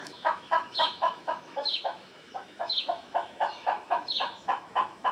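A hen clucking in quick, even calls, several a second, with higher falling chirps about once a second.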